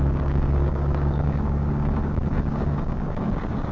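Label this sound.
car engine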